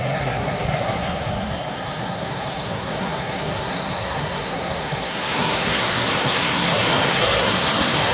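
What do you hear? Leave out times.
De Havilland Canada Dash 8-300 turboprop starting an engine.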